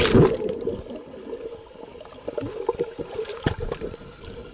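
A splash as the waterproof camera goes under the water of a swimming pool. Then, from about a second in, muffled underwater noise with a low steady hum and scattered faint clicks, heard through the submerged microphone.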